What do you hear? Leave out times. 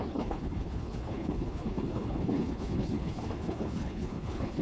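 Inside a passenger train car running at moderate speed: a steady rumble of wheels on the rails with clickety-clack over the rail joints.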